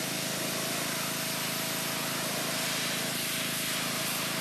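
Pressure washer spraying a high-pressure water jet onto a vehicle's metal frame. The jet makes a loud, steady hiss over a steady hum from the washer's pump and motor.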